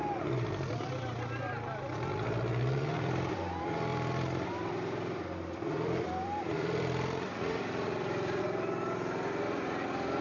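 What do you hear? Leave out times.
Sonalika DI 750 tractor's diesel engine running steadily while pulling two harrows in a tractor-pulling contest, with a crowd shouting over it throughout.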